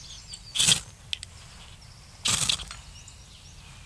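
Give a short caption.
Small songbirds chirping and singing on and off throughout, typical of the forest waking up in the morning. Several loud sharp cracks break in.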